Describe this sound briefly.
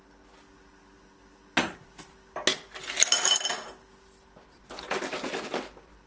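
Tableware being handled and set down on a kitchen counter: scattered clinks and knocks of ceramic bowls, a glass and a plastic container, with two longer noisy stretches of food or liquid being tipped out, and orange juice poured from a carton into a glass.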